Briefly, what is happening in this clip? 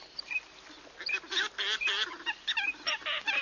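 A mixed flock of waterfowl, common coots with teal and pintail ducks, calling: many short calls overlapping, without a pause.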